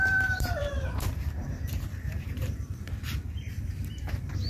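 A rooster's crow ends on its long, slowly falling last note about a second in. Over it and after, a twig fire crackles: two sharp pops early on, then faint scattered crackles. A bird gives a short rising chirp near the end.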